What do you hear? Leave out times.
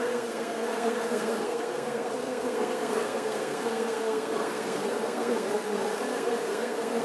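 Honeybees buzzing.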